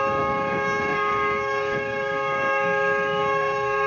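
Truck horn starting suddenly and held as one long, steady chord of several tones, over crowd noise.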